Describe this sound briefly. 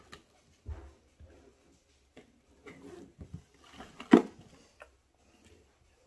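Cardboard box and paper being handled: a series of short rustles and knocks as a paper sheet goes in and the lid is closed.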